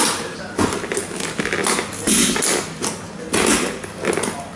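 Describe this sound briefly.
Cowboy boot heel stamping on and grinding down model toy train cars, breaking them.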